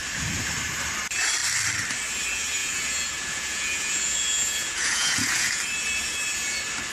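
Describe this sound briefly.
Handheld electric wrench run in three short bursts.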